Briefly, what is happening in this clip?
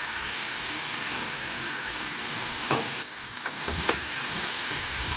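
Diced carrots sizzling in a little oil in a metal frying pan, stirred with a wooden spatula that scrapes and knocks against the pan now and then.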